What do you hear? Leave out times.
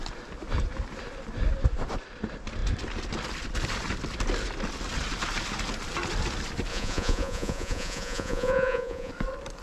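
Electric mountain bike ridden down rough, rocky singletrack, heard from a bike-mounted action camera: continuous wind rush on the microphone with the rattle and knocks of tyres, chain and suspension over rocks and roots.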